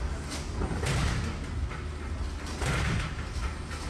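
Two heavy thuds about two seconds apart, from a man's attempts to climb a thick gym climbing rope, over a steady low hum.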